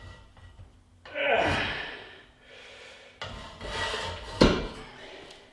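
A man breathing out hard in long, strained breaths while holding a 60 kg load on a homemade grip machine. A single sharp knock comes about two-thirds of the way through, as the loaded machine is set back down.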